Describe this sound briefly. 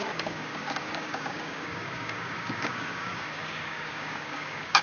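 Clicks, knocks and rattles of a BMW E30 instrument cluster and its wiring being handled and fitted into the dashboard, with screwdriver work on the fittings.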